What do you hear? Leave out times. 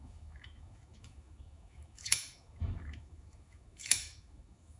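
Hand pressure-tester pump worked in short strokes, each a sharp click, about ten at uneven intervals. It is pressurising a replacement carburetor float needle valve and seat to check whether it seals.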